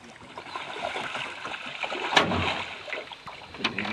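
Water splashing and sloshing by a small fishing boat, with one sharper hit about two seconds in.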